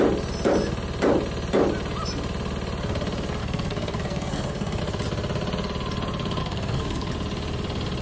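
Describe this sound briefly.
Small farm tractor's diesel engine running steadily.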